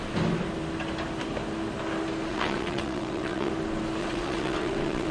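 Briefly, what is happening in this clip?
Concrete pipe-making machinery running with a steady motor hum.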